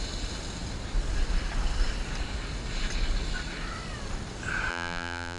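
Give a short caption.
Steady wind and water noise with a low rumble on the deck of a sportfishing boat.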